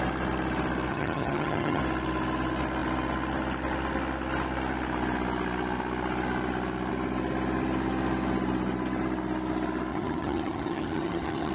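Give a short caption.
Massey Ferguson 185 crawler-converted tractor's four-cylinder diesel engine running steadily at a constant speed as the tractor crawls through a flooded paddy, towing a rotary tiller through the mud.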